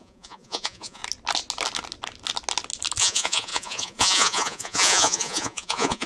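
Foil trading-card pack wrapper crinkling and tearing as it is ripped open by hand, with the loudest rips about four and four and a half seconds in.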